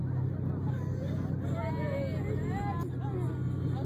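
Tour boat's engine droning steadily, with people's chatter. Between about one and a half and three seconds in come high-pitched squeaky calls that rise and fall, imitating dolphins.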